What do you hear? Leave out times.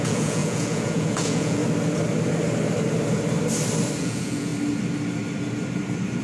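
Automatic car wash machinery running, heard from inside the car.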